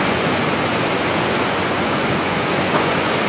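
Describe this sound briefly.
Ocean surf: a steady, unbroken wash of noise that swells a little and falls back.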